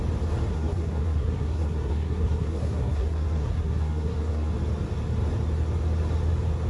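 Cessna 172's piston engine and propeller heard from inside the cabin, a steady low drone with engine power pulled back for the landing flare.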